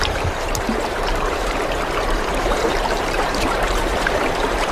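A creek trickling and running steadily, with a few faint clicks early on.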